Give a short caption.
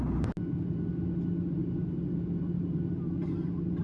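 Steady cabin noise of a Boeing 737-800 airliner in flight, a low rushing drone of airflow and engines heard from a window seat.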